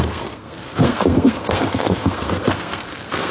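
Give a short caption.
Cardboard box being handled.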